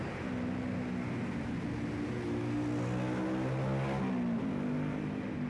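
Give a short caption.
Electric commuter train (KRL Commuter Line EMU) running under power.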